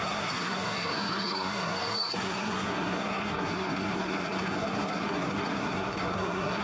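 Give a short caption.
British Rail Class 50 diesel locomotive running past, its English Electric 16-cylinder engine giving a steady low drone.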